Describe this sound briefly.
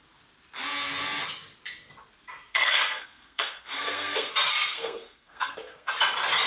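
Irregular knocking and clattering as the blender jar is handled.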